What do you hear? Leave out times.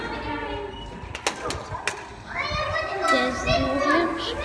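Children's voices, high-pitched chatter and calls.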